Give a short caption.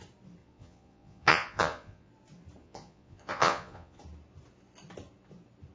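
Plastic clicks and knocks from an electric mini food chopper being opened and refilled, with the motor off: the lid coming off, pineapple chunks dropped into the bowl, and a utensil knocking against the plastic bowl. A handful of sharp knocks.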